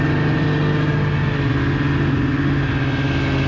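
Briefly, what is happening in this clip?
Snowmobile engine running steadily at trail-cruising speed, heard from the sled itself.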